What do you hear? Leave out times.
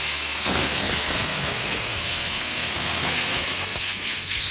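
Compressed air hissing from an air blow gun as it is blown through a forklift's cylindrical mesh air filter element to clean the dust out of it. The hiss is loud and steady.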